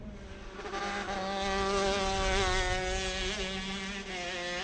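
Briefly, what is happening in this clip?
A 125cc two-stroke shifter kart engine racing past on the track, its pitch rising and falling as the driver works the throttle.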